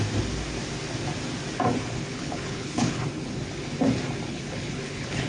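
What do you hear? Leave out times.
Shredded cabbage sizzling in a hot frying pan as it is stirred and tossed with butter, with a few short louder stirring strokes against the pan.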